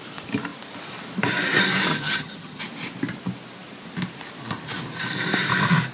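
Wooden door swung shut and open again on its steel butt hinges, heard faintly as two soft rubbing swishes about a second long each, with a few light handling clicks.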